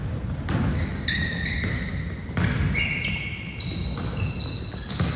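A basketball being dribbled on a hardwood gym floor, sharp bounces about a second apart, with rubber-soled sneakers squeaking on the floor through the middle and end over the low rumble of the hall.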